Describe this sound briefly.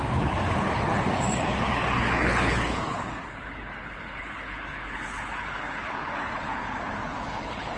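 Heavy diesel lorries passing one by one on a main road.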